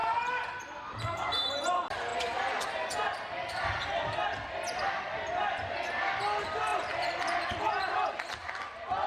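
A basketball bouncing now and then on the court floor amid players' and spectators' voices calling out, echoing in a large hall.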